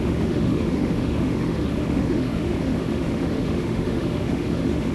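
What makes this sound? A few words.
mechanical hum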